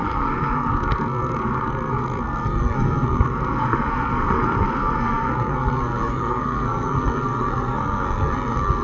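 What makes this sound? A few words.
wind noise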